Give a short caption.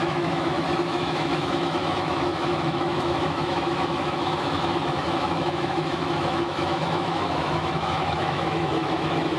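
Waste-oil burner firing at full power into a steel-drum furnace: a loud, steady rush of flame with a steady hum running through it, which sounds like a rocket or a jet engine on takeoff.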